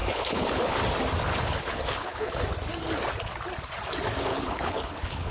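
Wind rumbling on the microphone, with a few light knocks and faint voices in the background.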